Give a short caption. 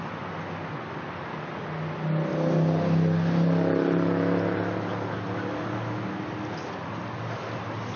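Steady wind noise on the microphone.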